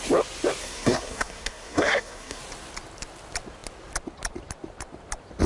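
Short grunting boar calls, then a run of sharp clicks, then a loud, longer grunt near the end.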